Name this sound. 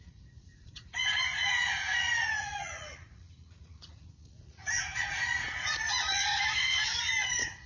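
rooster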